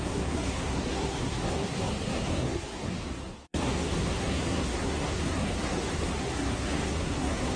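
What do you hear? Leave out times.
Bridal Veil Falls at Niagara, heard at close range as water crashing onto the rocks at its foot: a loud, steady rush.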